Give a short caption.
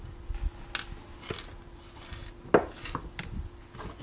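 Clicks and knocks of a screwdriver and the plastic housing of a Black & Decker Brew 'n Go coffee maker being handled during disassembly on a wooden bench. The sounds come irregularly.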